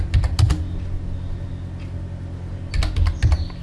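Computer keyboard keys clicking as a command is typed: a quick run of keystrokes, a pause of about two seconds, then another short run, over a faint steady low hum.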